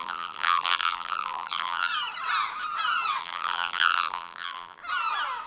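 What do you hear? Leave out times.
A flock of gulls calling all at once: many short, overlapping cries in a dense, unbroken chorus.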